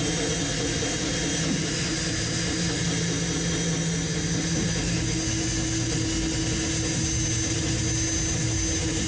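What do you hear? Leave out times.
Power drill running steadily under load as a combination drill-and-tap bit cuts a 1/4-20 threaded hole into the Jeep's steel frame rail. It starts abruptly and runs without stopping, its motor note sagging briefly now and then as the bit bites.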